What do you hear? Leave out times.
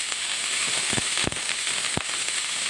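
Whole crabs frying in hot oil in a pan with garlic and onion.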